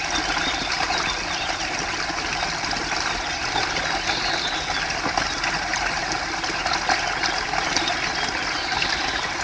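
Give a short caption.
Steady, even hiss of running water, like a small stream trickling.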